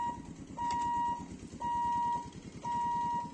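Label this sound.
crossing alarm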